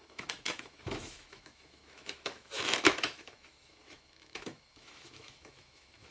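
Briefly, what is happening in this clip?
Cardboard box and clear plastic packaging being handled: a string of light clicks, taps and rustles.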